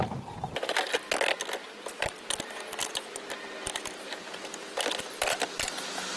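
Light metal clicks and clinks of hydraulic hose fittings and a quick coupler being handled and fitted by hand, with two sharper clicks about five and a half seconds in.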